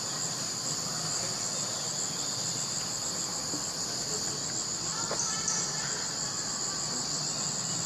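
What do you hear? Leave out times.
A steady, shrill chorus of insects in tropical forest, held without a break, with a few faint clicks here and there.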